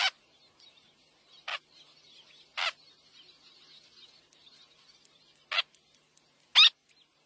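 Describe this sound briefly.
Small terns calling.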